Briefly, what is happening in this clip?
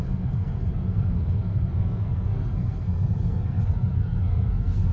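Car road noise heard from inside the cabin while driving.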